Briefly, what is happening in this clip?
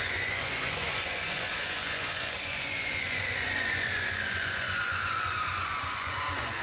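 Panda abrasive chop saw cutting 4 mm steel angle.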